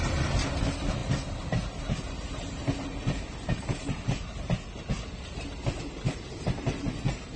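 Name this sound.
diesel train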